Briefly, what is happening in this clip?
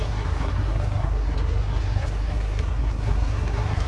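Massey Ferguson 35's 2.5-litre three-cylinder diesel engine running steadily under load as the tractor pulls a mounted plough, with wind noise on the microphone.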